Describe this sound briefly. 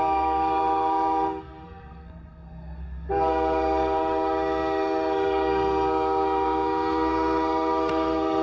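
Union Pacific freight locomotive's air horn sounding a multi-note chord in two blasts.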